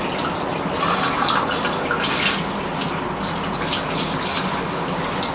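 Kitchen tap running steadily, its water splashing onto a drinking glass being rinsed and into a stainless-steel sink.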